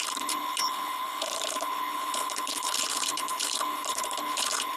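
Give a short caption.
Typing on a computer keyboard: quick runs of key clicks broken by short pauses.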